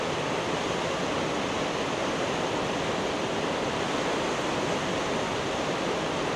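Steady rushing of a big-water river rapid in flood, its waves and holes making an even, loud roar of water.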